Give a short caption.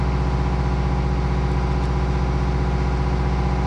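An engine or motor running steadily at idle, an even, unchanging hum with no change in speed.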